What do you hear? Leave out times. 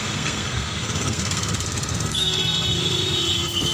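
Busy city street traffic heard from a moving vehicle: a steady rumble of engines and road noise.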